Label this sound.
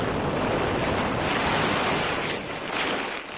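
wind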